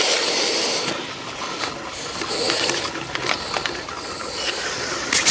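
Footsteps and rustling in grass, with a few sharp clicks about five seconds in.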